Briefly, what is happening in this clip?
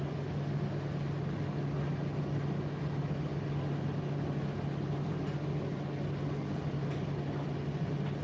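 Indesit IDC8T3 8 kg condenser tumble dryer running: a steady low motor-and-fan hum with a rushing noise, and occasional light ticks scattered through it.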